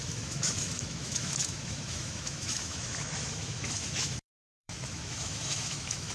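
Wind buffeting the microphone as a steady low rumble, with faint rustles of dry leaves. The sound cuts out completely for about half a second past the middle, then resumes.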